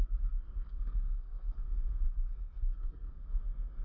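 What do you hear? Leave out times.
Wind rumbling on an action camera's microphone just above the sea, with water splashing against a stand-up paddleboard as it is paddled.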